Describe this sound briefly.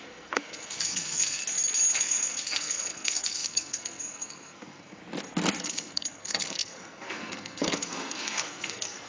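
A bunch of keys jangling while a key is put into the elevator's key-operated landing call switch.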